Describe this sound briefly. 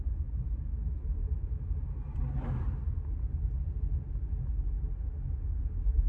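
2003 Buick Regal heard from inside the cabin while driving: a steady low road and engine rumble, with scattered knocks and rattles as the car rides over a rough road on its air suspension.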